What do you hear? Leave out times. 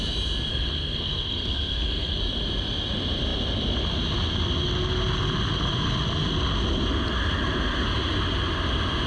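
Motorcycle engine at high speed, heard through heavy wind rush on an onboard camera.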